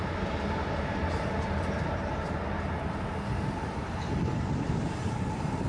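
Low rumble of a freight train moving away from a grade crossing, with the crossing's Safetran mechanical bell ringing steadily over it as the gates rise.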